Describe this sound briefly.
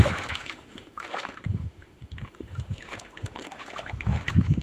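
Shallow seawater lapping and trickling irregularly among rocks.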